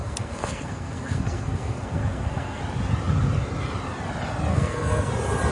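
Radio-controlled model airplane flying a low pass, its motor sound sweeping and growing louder as it comes near, over low wind rumble on the microphone.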